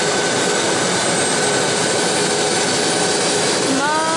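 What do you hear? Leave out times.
London's Air Ambulance MD 902 Explorer helicopter running on the ground, its twin turbine engines giving a steady rushing noise with a high whine.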